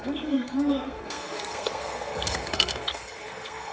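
A person hums two short notes, followed by faint scattered clicks and crinkles from handling a plastic food wrapper.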